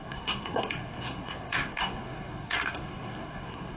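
A dozen or so light, irregular clicks and taps of small metal parts of a CO2 revolver being handled, with three sharper clicks near the middle.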